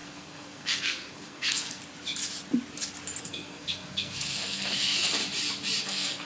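Jack Russell puppy's claws scratching and scrabbling on a tiled floor as it pounces and paws at a bug, in short scattered scrapes with a longer scuffle past the middle.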